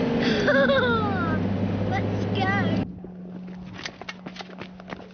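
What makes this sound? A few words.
ute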